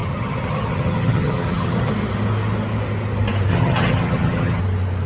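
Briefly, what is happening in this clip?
A motor vehicle passing on a city street.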